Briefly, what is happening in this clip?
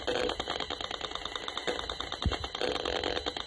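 Safe and Sound Pro RF meter's speaker giving out rapid, steady clicking as it sounds out pulsed microwave signals.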